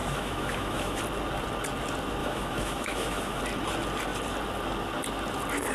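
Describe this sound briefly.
Fingers mixing cooked rice with dal on a plate by hand: soft, wet squishing with scattered small clicks.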